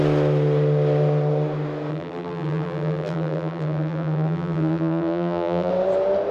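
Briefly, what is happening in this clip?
Car engines revving and passing.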